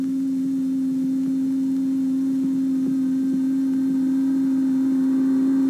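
Large microwave oven running: a steady electric hum that grows slightly louder.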